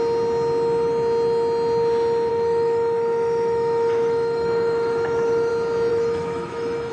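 Medium-frequency induction furnace humming loudly: one steady, high-pitched tone with a fainter overtone above it, from the furnace coil while it pours molten steel. The tone wavers and dips briefly near the end.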